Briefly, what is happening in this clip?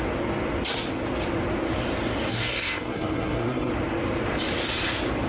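Flat shovel scraping across gravel and spilled soybeans, scooping them up and tipping them into a container.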